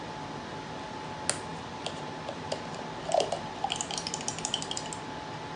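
Light clicks and plastic clatter from art supplies being handled on the table: a sharp click, a few small taps, then a quick run of light ticking for about a second near the end.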